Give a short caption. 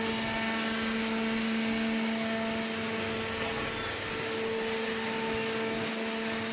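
Cardboard baler's hydraulic power unit running, a steady mechanical hum with a low drone and its overtones over a wide hiss.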